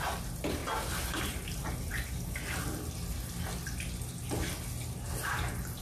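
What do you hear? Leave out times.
Wooden spatula stirring chunks of yogurt-marinated beef in a nonstick pan: soft wet squelches and scrapes at irregular intervals, over a low steady hum.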